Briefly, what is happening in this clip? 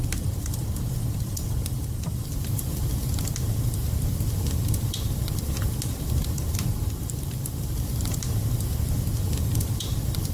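Log fire burning in a fireplace: a steady low rumble with frequent sharp crackles and spits scattered throughout.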